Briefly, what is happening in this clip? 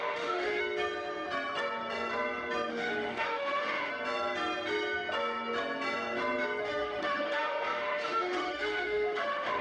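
A ring of six church bells, tenor in A, rung full-circle in change ringing, with a continuous stream of strikes heard from the ringing chamber below. They are a mixed set of bells last tuned in 1924, and they sound harsh and fairly untuneful.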